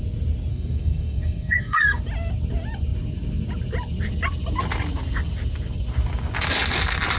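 A small dog gives a sharp, high cry that falls in pitch about one and a half seconds in, followed by a few faint short squeaks, then scuffling noises near the end.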